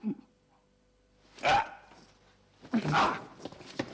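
A man imitating a dog's bark: a short bark just after the start, then two loud barks about a second and a half apart.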